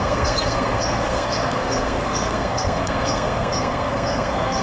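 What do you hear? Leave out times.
A distant CSX freight train approaching.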